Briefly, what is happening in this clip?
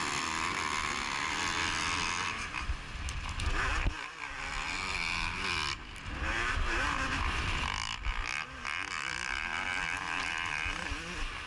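Yamaha YZ250 two-stroke motocross engine at race pace.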